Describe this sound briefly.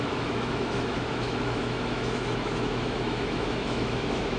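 Convection oven's fan motor running with a steady hum during baking.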